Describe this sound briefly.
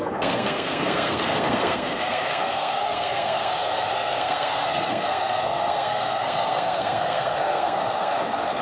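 Boeing 737's CFM56 turbofan engines running at taxi power close by: a loud, steady jet whine with thin high-pitched tones over a noisy rush.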